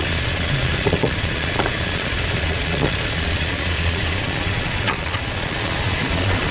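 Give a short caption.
Scattered plastic clicks and knocks as hands work a car's headlight assembly loose.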